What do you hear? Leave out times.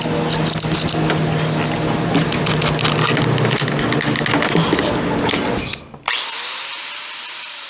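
Clicks and metallic clinks of a diamond hole saw and its M14-to-5/8 adapter being handled and screwed onto an angle grinder's spindle, over a steady low hum.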